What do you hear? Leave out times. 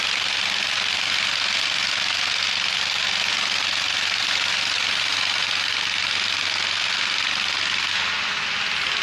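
Hot-air balloon inflator fan with a gas engine running steadily, blowing air into the envelope.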